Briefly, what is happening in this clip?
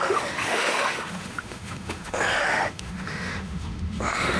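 River water splashing and sloshing in repeated bursts as the stakes of a fish fence are wrenched apart by hand in the current.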